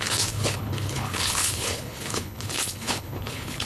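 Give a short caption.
Slushy slime layered over basic slime, kneaded and pressed by hand, giving very crunchy, dense crackles and pops in quick, irregular runs.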